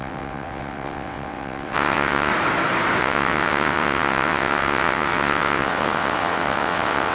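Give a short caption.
Steady engine and ramp noise in edited segments. It opens as a hum with two steady low tones.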